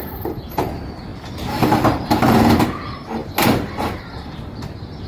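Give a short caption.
Aluminium-framed glass door being handled and adjusted: scattered knocks and clicks from the frame and its fittings.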